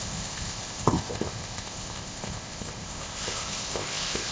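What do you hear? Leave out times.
Tomato purée sizzling loudly as it hits a hot non-stick pan of fried onion masala.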